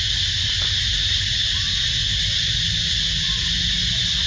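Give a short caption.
Steady high-pitched insect drone, like cicadas or crickets, over a low rumble, with a few faint short chirps and a click late on.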